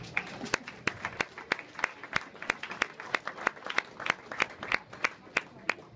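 A small audience clapping, heard as many separate, distinct claps rather than a dense roar.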